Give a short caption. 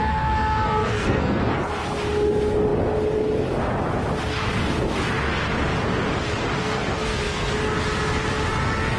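Yamaha R6 inline-four with an Akrapovič full-system exhaust running at high revs while riding at speed, under heavy wind rush on the onboard microphone.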